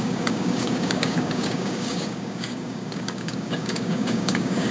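Irregular crinkling and light clicking of plastic shrink-wrap and bottled-water packs under a kitten's paws as it clambers over them, over a steady low background hum.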